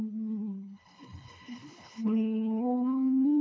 Weird animal zombie creature weird weak moaning
moaning, creature